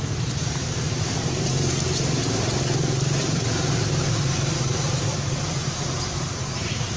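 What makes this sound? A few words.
vehicle engine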